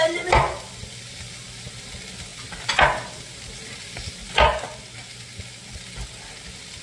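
Paring knife slicing fresh mushrooms over a wooden cutting board: three sharp knocks about two seconds apart, over a faint steady hiss.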